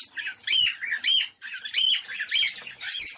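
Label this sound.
cockatiel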